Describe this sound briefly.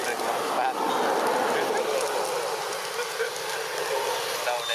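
Indistinct background voices over a rough, noisy hiss.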